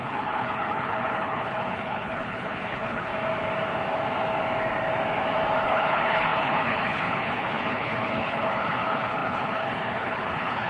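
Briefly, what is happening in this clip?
Bombardier CRJ700's two rear-mounted GE CF34 turbofan engines running at taxi power.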